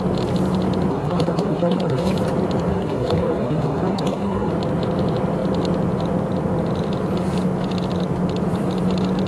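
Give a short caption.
Car interior noise while driving.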